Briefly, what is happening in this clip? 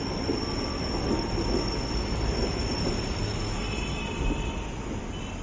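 A KRL Commuter Line electric train running along the track with a steady rumble of wheels on rails.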